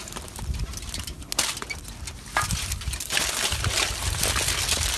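Aluminium foil crinkling and rustling as it is spread out and handled by hand, with scattered sharp crackles; the crinkling gets denser from about halfway through.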